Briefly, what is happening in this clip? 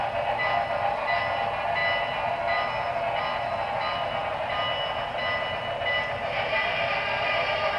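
Paragon3 sound decoder in an HO scale Norfolk & Western Y6b 2-8-8-2 steam locomotive model, playing steam sounds through its speaker.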